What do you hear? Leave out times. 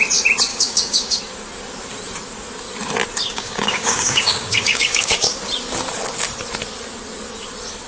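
Honeybees buzzing around an opened hive, a faint steady hum.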